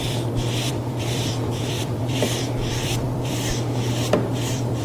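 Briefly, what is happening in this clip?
Dyed shellac being wiped onto a wooden panel by a gloved hand.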